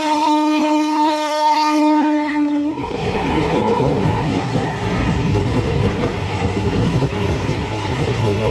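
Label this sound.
train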